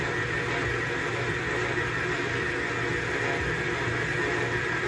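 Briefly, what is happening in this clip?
Electric stand mixer running steadily with its dough hook, kneading pie dough: an even motor hum that does not change.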